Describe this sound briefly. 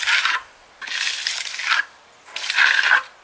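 A hand concrete groover scraping through wet concrete as it is pushed back and forth along a straight board to cut a control joint in the fresh slab.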